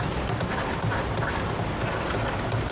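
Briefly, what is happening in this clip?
A stylus writing on a tablet surface: irregular light taps and scratches as words are handwritten.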